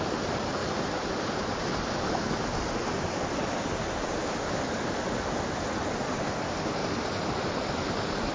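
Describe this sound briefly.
Steady rushing roar of Bambarakanda waterfall's falling water, an even, unbroken noise.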